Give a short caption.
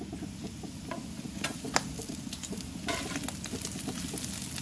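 Chopped smoked brisket sizzling on a hot flat-top griddle as its fat renders, a steady crackle. Steel spatulas scrape and tap against the griddle surface several times as the meat is tossed.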